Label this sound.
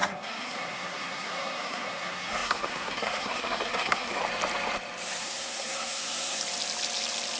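water pump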